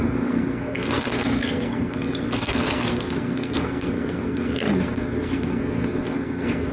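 A clear plastic zip bag crinkles in two short spells, with crunching as a piece of edible clay is bitten and chewed, and a few sharp crunches near the end.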